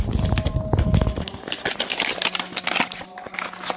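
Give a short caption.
A brown kraft paper envelope with a taped flap crinkling and rustling as it is handled, with many sharp crackles.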